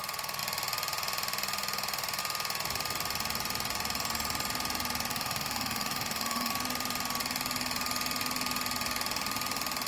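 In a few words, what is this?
film projector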